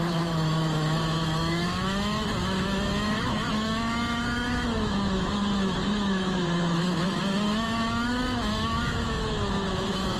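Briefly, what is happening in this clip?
TM KZ-R1 125cc two-stroke shifter kart engine at racing speed, its revs climbing and dropping back over and over through gear changes and corners.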